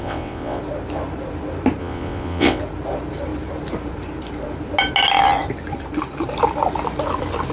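Orange drink poured from a bottle into a glass, gurgling and splashing, after a short loud hiss about halfway through. Two light clicks come before it.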